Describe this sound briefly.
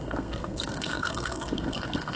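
Close-miked eating: bites taken from a soft white dessert held in its cup, with wet chewing and many sharp mouth clicks and smacks.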